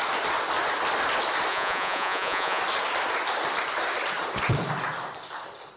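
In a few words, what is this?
applause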